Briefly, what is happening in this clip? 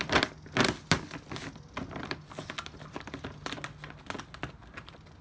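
Plastic bag of dry dog food crinkling and rustling in irregular bursts as an 8-week-old bullmastiff puppy bites and tugs at its corner.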